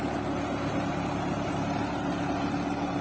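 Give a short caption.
Indo Farm tractor's diesel engine running steadily under load as it pulls and drives a rotavator tilling the soil.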